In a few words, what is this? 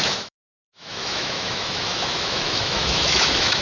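ocean waves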